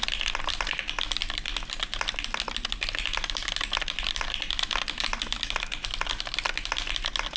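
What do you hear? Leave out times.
Fast, steady touch-typing on an Alice-layout mechanical keyboard with lubed vintage West German Cherry MX Black linear switches, GMK keycaps, a POM half-plate and neoprene dampening in an aluminium case.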